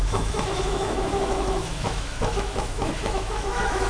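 A chicken clucking in the background, a few short held calls, over a steady low hum.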